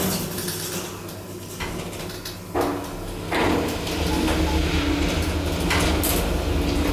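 Schindler traction elevator: the car doors shut with a thump, a few clicks follow as the machinery engages, and from about four seconds in a steady low hum sets in as the car travels.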